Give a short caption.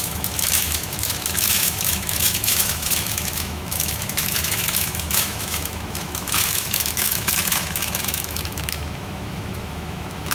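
Water at a rolling boil in a stainless steel pot, bubbling steadily, with bursts of crackling.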